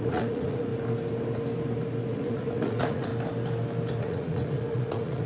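Kittens moving about on a board and carpet, making scattered light clicks and scratches with a brief cluster about two and a half seconds in, over a steady background hum.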